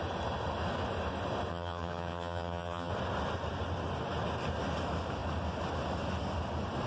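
Freight train of covered hopper cars rolling across a railway trestle: a steady, unbroken noise of wheels on rails.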